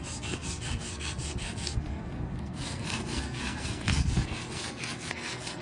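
Sidewalk chalk scraped back and forth on a concrete pavement in quick, even strokes, about five a second, as colour is rubbed in and blended. A brief low rumble about four seconds in.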